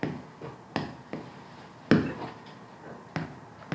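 Several sharp, irregular taps and clicks of a pen or chalk against a board as a calculation is written out. The loudest tap comes about two seconds in.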